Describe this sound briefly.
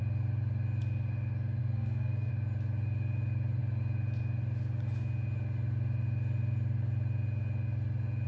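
Schindler elevator car travelling up.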